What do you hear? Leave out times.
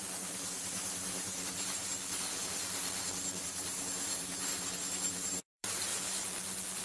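Ultrasonic tank running with glassware immersed in the liquid: a steady hiss of agitated, cavitating water over a low multi-tone hum and a faint high whine.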